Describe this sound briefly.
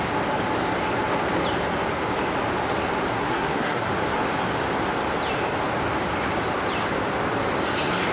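Outdoor ambience.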